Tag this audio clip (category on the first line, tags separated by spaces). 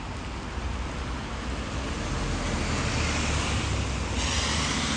Sound effects > Vehicles
automobile car outside vehicle